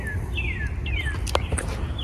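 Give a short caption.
Small birds chirping: a run of short, quick falling chirps and one rising chirp, over a low, steady rumble of background noise.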